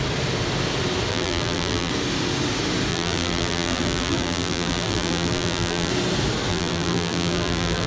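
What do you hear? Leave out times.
Automatic car wash heard from inside the car's cabin: a loud, steady rumble of water spray and rotating brushes working over the windshield and body.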